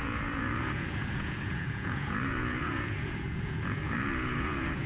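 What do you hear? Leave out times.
Motocross bike engine under race load, revving up and down over and over as the rider accelerates, shifts and backs off around the track.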